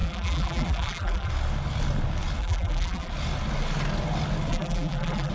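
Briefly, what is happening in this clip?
Steady low rumble of wind on the microphone of a moving bicycle, over street traffic noise.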